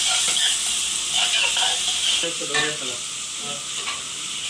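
Chopped onions, garlic and whole spices frying in fat in an aluminium pressure cooker, with a steady sizzle and a spoon stirring and clinking against the pot. This is the onion-and-spice base of a kabsa frying before the meat goes in.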